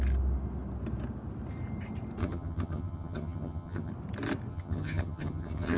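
Light plastic clicks and taps, scattered and a few seconds apart, as a toy power drill is worked against the wheel of a large plastic toy car.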